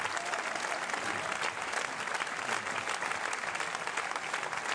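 A large audience in a theatre hall applauding: many hands clapping densely at an even level.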